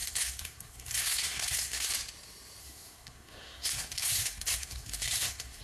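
Plastic clicking and clacking of a QiYi Mofangge WuQue 4x4 speedcube's layers being turned by hand, coming in three flurries of turns with a pause of about a second and a half in the middle. The new cube feels a little dry to the solver and in need of tensioning.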